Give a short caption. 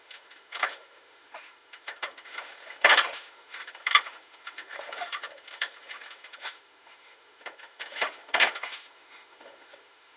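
Pneumatic blind-rivet puller setting rivets in an aluminium airframe.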